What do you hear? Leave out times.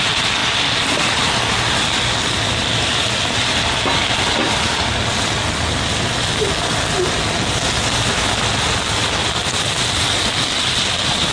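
Beer sauce sizzling and bubbling in a hot cast-iron skillet, a steady hiss with a few short clicks and taps as cherry tomatoes, garlic and chili pieces are dropped in.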